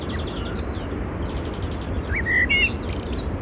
Bethells Beach, New Zealand - Dunes
6 September